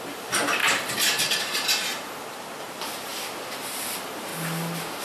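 Light clicks and metallic clinks of small computer parts and tools being handled on a table. The clatter comes in a burst of about a second and a half starting about half a second in, with a few fainter ticks later.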